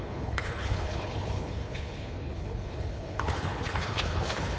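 Table tennis ball ticking off paddles and table as a doubles rally gets going: a few sharp, irregularly spaced clicks, coming closer together in the second half.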